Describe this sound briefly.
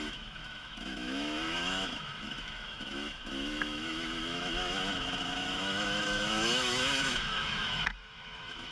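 2018 KTM 300EXC single-cylinder two-stroke dirt bike engine under hard riding, its pitch climbing and falling again and again as the rider accelerates and shifts up. The throttle is chopped briefly a few times.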